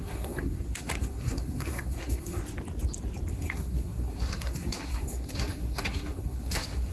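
Calico cat eating wet cat food off the ground close to the microphone: irregular small clicks and smacks of chewing and lapping, over a low steady rumble.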